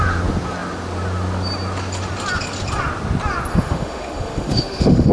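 Crows cawing, a string of short harsh calls, over a steady low hum. About five seconds in there is a louder burst of low rumbling noise with a couple of sharp knocks.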